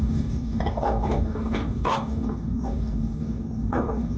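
Lab reagent bottles being handled and set down on a benchtop: a few light knocks and clinks, the loudest about one and a half seconds in and a sharp one about three and a half seconds in, over a steady low hum.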